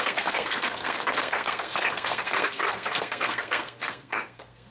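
A small group of people clapping in a room, dying away with a few last claps about four and a half seconds in.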